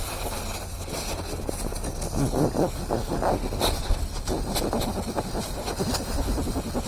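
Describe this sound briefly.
Compressed-air blow gun hissing as it blows dust out through a scooter's pleated air filter.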